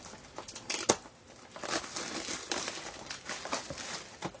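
Hands opening a small cardboard Funko Mystery Minis blind box, with crinkling of the packaging and small ticks, and a sharp click about a second in.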